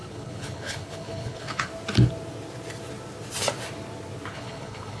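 Oracle cards being handled: a few soft taps and a short slide as a card is drawn from the deck and laid on the spread, the loudest tap about two seconds in.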